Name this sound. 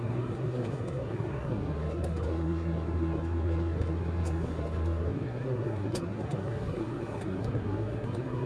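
vehicle engine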